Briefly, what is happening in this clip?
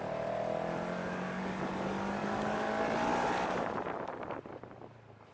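Side-by-side UTV engine pulling under throttle.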